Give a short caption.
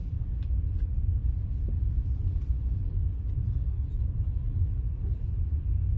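Passenger train in motion, heard from inside the carriage: a steady, deep rumble of wheels on track.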